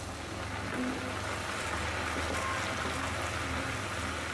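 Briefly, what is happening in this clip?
Semolina batter deep-frying in hot coconut oil: a steady sizzle with an occasional small pop.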